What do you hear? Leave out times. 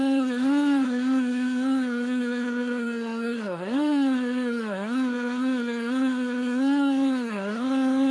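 Gas chainsaw with a regular crosscut chain ripping lengthwise through an oak log in an Alaskan-style chainsaw mill, running at high revs with its pitch dipping again and again as it labours in the hard wood.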